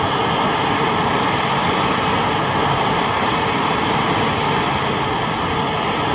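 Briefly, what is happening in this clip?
Two petrol pressure burners of a Swiss military field stove burning with a steady rushing noise, both with blue flames from freshly cleaned jets.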